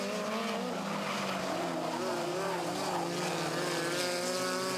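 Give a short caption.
Several dirt-track midget race cars' engines running hard at high revs, overlapping, their pitch rising and falling as they go through the turns.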